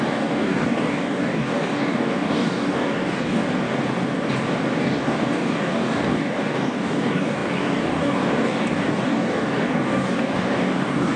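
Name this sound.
subway train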